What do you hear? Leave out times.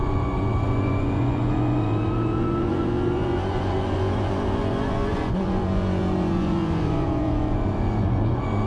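Pro Stock race car's V8 engine heard from inside the cockpit during racing laps on an oval. The revs drop going into each turn and climb again on the straights, over and over.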